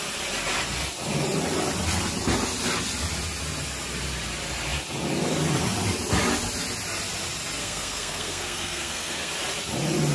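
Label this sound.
carpet extractor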